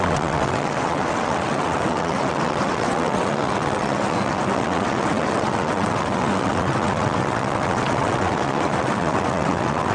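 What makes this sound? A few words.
ambient noise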